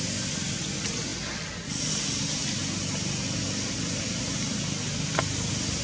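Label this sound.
traffic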